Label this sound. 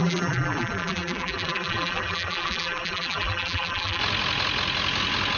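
diesel engine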